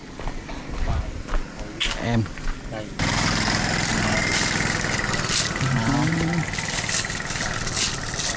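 Brief talk, then from about three seconds in a small engine starts running steadily under the voices, like a nearby motorcycle idling.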